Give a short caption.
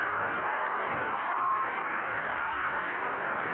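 Steady hiss of the recording's background noise, with no voice, during a pause in a recorded lecture.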